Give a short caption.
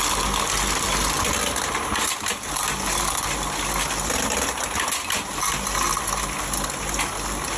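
Empty metal tins clinking and knocking against each other and the guides as a packaging line's rotating unscrambling turntable and conveyor carry them along, with many quick irregular clicks over a steady low motor hum.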